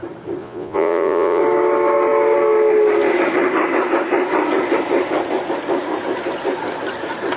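G-gauge model steam locomotive's whistle blowing one blast of about two seconds, starting about half a second in, followed by a rapid clicking rumble as the train's cars pass close by on the track.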